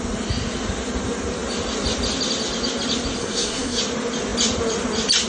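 Honey bees buzzing in a steady hum at the entrance of a busy hive. A run of light ticks comes in the second half, and one sharper click near the end.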